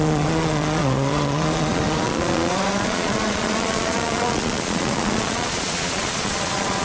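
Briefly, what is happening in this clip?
Gaerte 166 ci inline racing engine of a dirt-track midget race car at full racing speed, heard from the cockpit.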